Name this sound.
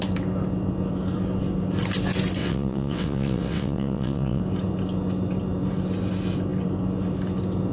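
snack bag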